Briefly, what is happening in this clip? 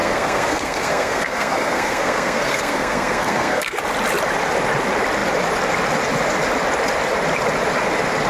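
Flowing canal water making a steady rushing sound.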